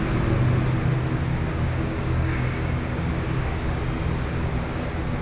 下埤公園, Taipei City - Sitting in the park
Near the airport noise, Traffic Sound, Dogs barking
Zhongshan District, Taipei City, Taiwan, 3 April 2014, ~13:00